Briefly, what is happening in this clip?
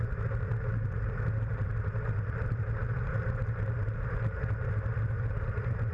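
Steady, loud wind rush buffeting a handlebar-mounted camera's microphone, mixed with road rumble from a road bike descending fast. The noise holds even throughout, with no passing vehicles or other events standing out.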